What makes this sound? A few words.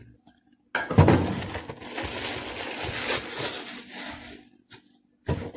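rustling paper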